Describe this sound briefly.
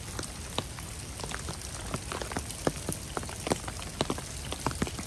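Rain falling steadily, with many sharp drop hits pattering close by over a soft hiss.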